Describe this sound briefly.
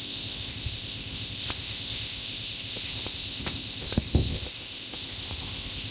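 Steady, dense high-pitched chorus of summer insects, unbroken throughout.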